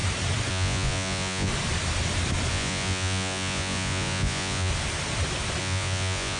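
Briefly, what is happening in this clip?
Waterfall pouring over a rock ledge into a pool: a steady rushing hiss of falling water.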